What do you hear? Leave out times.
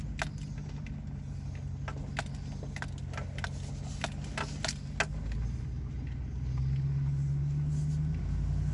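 Car exhaust running through an 8-inch Cherry Bomb glasspack muffler, heard from inside the cabin while driving.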